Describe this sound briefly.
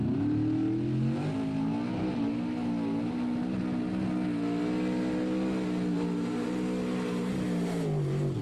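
Mud bog trucks' engines revving hard as they drive through a mud pit, the pitch rising and falling with the throttle.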